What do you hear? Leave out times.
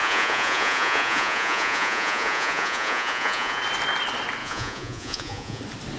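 Large audience applauding steadily.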